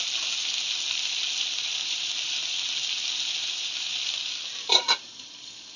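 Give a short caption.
Sliced okra and onion sizzling steadily as they fry in hot oil in a kadai.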